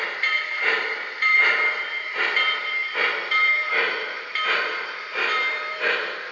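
Model 2-8-2 steam locomotive's onboard sound chuffing in a steady, even rhythm while it pulls a freight train, thin on bass like a small speaker.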